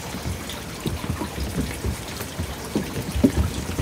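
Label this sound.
hoe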